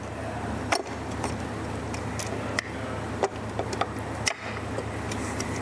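Hard plastic and metal clicks of a Thule Edge roof rack foot's clamp being worked into place by hand, several sharp clicks about a second apart, over a steady background hiss.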